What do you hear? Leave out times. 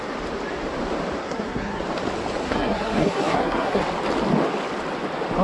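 Steady rushing of river water over rocks, an even hiss.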